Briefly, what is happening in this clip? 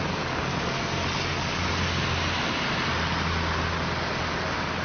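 Heavy rain falling steadily, a dense even hiss.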